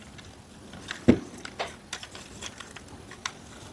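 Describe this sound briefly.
Hard plastic parts of an oversized Studio Series Ratchet Transformers figure being handled and worked into position, with scattered clicks and snaps.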